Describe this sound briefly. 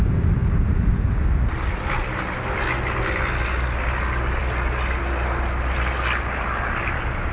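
Outdoor ambience dominated by low engine noise.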